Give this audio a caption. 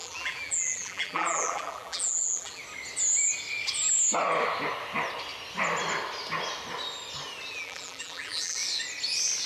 Soundscapes > Nature
Forest atmosphere 012(localization Poland)
ambience, ambient, atmosphere, birdsong, calm, environmental, European-forest, field-recording, forest, natural, nature, outdoor, Poland, rural, soundscape, wild